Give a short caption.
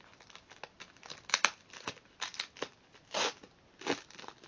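Foam packing sleeve crinkling and clear sticky tape tearing off it as it is pulled open by hand.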